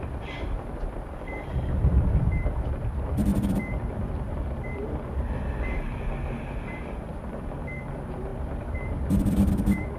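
Bedside patient monitor beeping a short high tone about once a second, in a steady heartbeat rhythm, over a low rumbling drone. A brief louder noise comes twice, about three seconds in and again near the end.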